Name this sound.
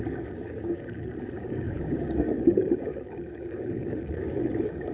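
underwater water noise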